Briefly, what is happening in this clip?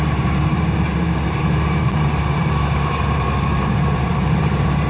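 Maxxi Bimo 102L tracked rice combine harvester running steadily as it cuts and threshes standing rice, its engine and threshing machinery droning louder as it draws closer.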